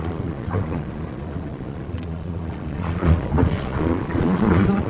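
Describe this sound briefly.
Steady low rumble and wash aboard a boat on choppy open sea.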